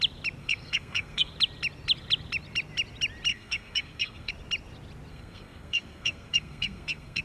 I made this recording simultaneously with John, ca 50 meters from his mics. My mics were appointed east or north. I hoped that a wader we saw earlier, will come near mics. He did, but maybe too near :) In Johns recording the piping of the wader is not so loud.